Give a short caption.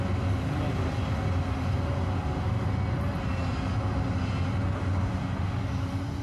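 Hyundai crawler excavator's diesel engine running steadily under load with a steady whine over its low hum, as it digs and lifts a bucket of dirt.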